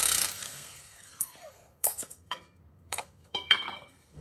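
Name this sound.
impact wrench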